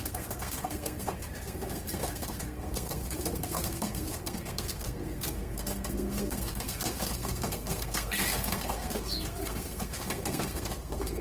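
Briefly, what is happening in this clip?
Several domestic pigeons cooing over a steady low rumble.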